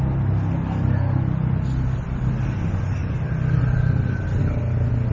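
Steady low rumble of motor traffic on a city street.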